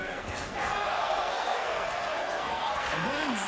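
Steady arena crowd noise at a boxing match, with a couple of short sharp smacks about half a second in and a man's voice starting near the end.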